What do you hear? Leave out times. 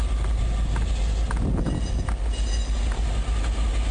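A freight train hauled by three EMD diesel locomotives rolls past, with a steady low rumble and a run of short wheel clicks over the rail joints early in the passage.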